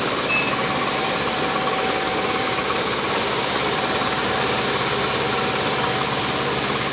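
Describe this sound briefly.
Steady jet turbine noise on an airport ramp beside a regional airliner: an even rushing sound with a steady high whine.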